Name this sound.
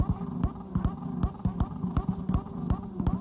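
motorcycle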